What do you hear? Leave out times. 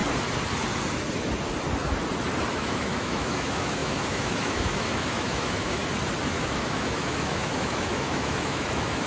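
A small waterfall pouring over rock in two streams.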